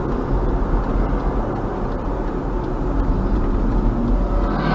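Steady road and engine rumble of a car driving at about 28 mph, heard from inside the cabin. A brighter hiss sets in near the end.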